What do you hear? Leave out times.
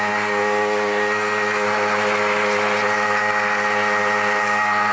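Gas-engine pressure washer running steadily, its small engine droning under the hiss of the wand's water jet spraying the car's wheel and body panels.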